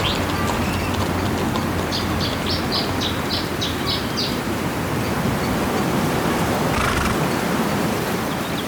Auf einem Pferdehof an einem milden Frühlingsnachmittag. Der Klang eines alten Gattertors, das sich im Wind bewegt, ein Pferd kaut Hafer, ein anderes Tier galoppiert vorbei, das Schnauben der Nüstern.
At a horse yard.
Projekt - Stadtklang//: Hörorte - topographic field recordings and social ambiences
Essen, Germany, 26 April 2014